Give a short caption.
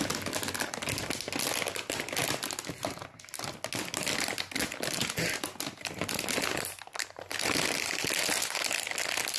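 A Parle Wafers Piri Piri snack packet crinkling and rustling as hands struggle to tear it open.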